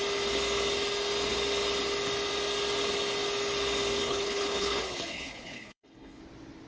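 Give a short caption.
Electric hand mixer beating egg whites.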